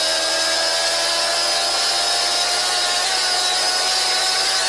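A vehicle engine running at speed, its whine rising slowly as it accelerates, over heavy wind and road noise.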